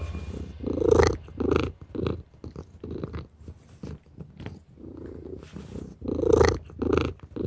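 Domestic cat purring loudly close by, in two runs of three pulses about half a second apart with a softer purr between them, while it wrestles a catnip toy.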